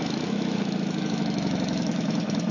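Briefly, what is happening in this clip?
Matchless G12 650 cc parallel-twin engine running at a steady fast idle just after a cold start, warming up on full choke; the engine has just been rebuilt with a new crankshaft, conrod, main bearing and rings. Its speed wavers slightly a couple of times as the rider keeps it going on the throttle.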